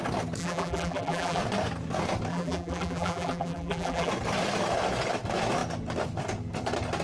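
Rapid, dense clicking and clattering of hard plastic with the crinkle of a plastic bag: a hand rummaging through a box of fidget spinners.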